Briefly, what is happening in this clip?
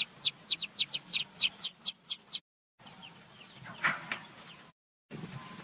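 Baby chicks peeping.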